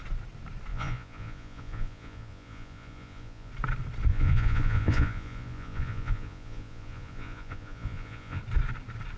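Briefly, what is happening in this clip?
Mountain bike riding over a rough dirt trail: a steady rumble of tyres and wind noise.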